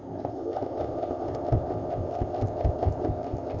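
Electric sewing machine running a straight-stitch seam through two layers of quilt fabric: the motor speeds up with a short rising whine at the start, then runs steadily with a fast, even beat of the needle.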